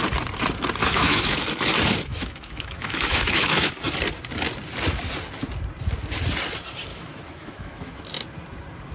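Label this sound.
paper bag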